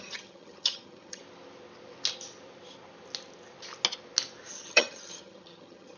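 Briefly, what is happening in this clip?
Metal spoon clinking and scraping against a brass plate and bowl while eating rice and dal: a dozen or so sharp, separate clinks spread out.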